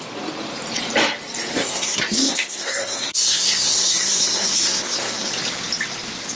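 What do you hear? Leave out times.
A small cascade of water spilling over rocks into a garden pond.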